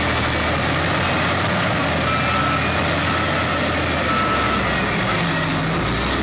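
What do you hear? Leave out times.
Shantui L58K wheel loader's diesel engine running steadily under work.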